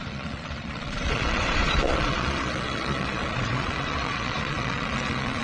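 Loaded dump truck driving away, its engine and tyre noise swelling about a second in and then slowly fading. A single sharp clack about two seconds in.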